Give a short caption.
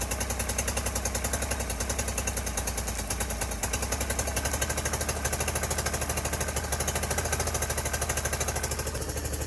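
Mercury 90 hp outboard motor running steadily with a fast, even firing pulse, run out of the water on a garden-hose flush. Its water pump is pushing cooling water again now that dirt has been cleared out of the telltale.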